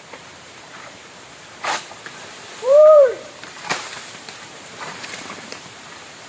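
A single short hooting call, rising and then falling in pitch, with a knock about a second before it and another about a second after.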